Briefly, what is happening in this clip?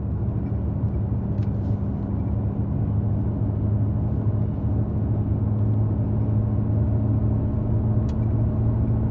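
Mercedes-Benz Actros truck's diesel engine drone and road noise heard inside the cab while cruising on the highway, steady and loud.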